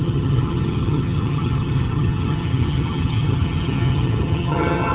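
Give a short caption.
Norfolk Southern diesel freight locomotive passing with a heavy low rumble.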